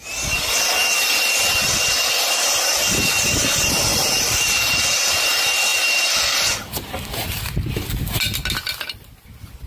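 Cordless handheld blower running steadily with a thin high whine, blowing sawdust off a freshly sawn burl slab; it cuts off about seven seconds in. A couple of seconds of knocks and scrapes follow.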